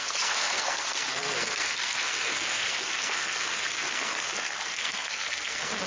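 Pond water splashing and churning at the surface in a steady rush, with two sharper splashes in the first half second.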